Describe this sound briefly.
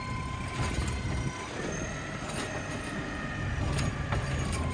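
Natural-gas automated side-loader garbage truck working at the curb: engine running with a steady high whine, and several sharp air-brake hisses.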